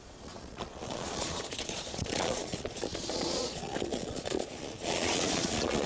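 Rustling and crinkling of a Kriega OS12 waterproof fabric pannier being handled and opened by hand, with one sharp click about two seconds in. The rustling grows louder near the end as the contents are rummaged out.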